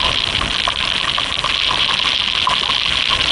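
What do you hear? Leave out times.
Choppy sea water lapping and splashing against the hull of a sit-on-top fishing kayak in uneven surges.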